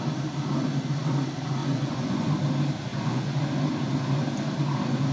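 Siemens front-loading washing machine running mid-cycle, its drum turning with a steady low motor hum.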